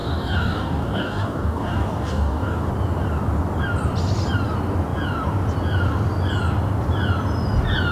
The Poplars
Stand in a corner
in front of a purple-doored garage
Two cars appear
to park along the alley
Herring gulls cry
England, United Kingdom, 17 January 2021